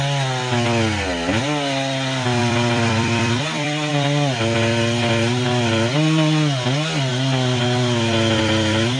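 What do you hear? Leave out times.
Jonsered 2186 two-stroke chainsaw with a 32-inch bar cutting through a white oak log at full throttle.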